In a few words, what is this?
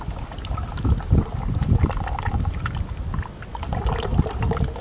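liquid pouring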